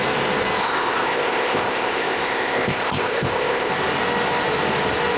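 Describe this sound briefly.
Steady whir of running fans with a few faint tones, broken by scattered knocks and clunks as a metal exhaust-fan housing is set into a windowsill.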